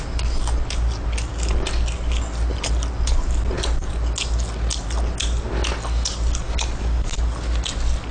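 Close-miked chewing of McDonald's chicken nuggets: a run of quick wet mouth clicks, several a second, over a steady low hum.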